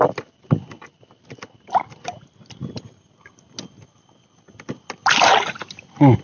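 Scattered knocks, clicks and scraping as hands handle a wire-mesh fish keep net on a log raft at the waterline, with a loud splash of water a little after five seconds in.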